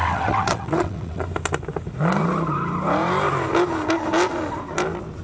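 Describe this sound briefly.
Muscle car on an autocross course, its engine revving up and down again and again as it accelerates and brakes between corners, with tyres squealing through the turns.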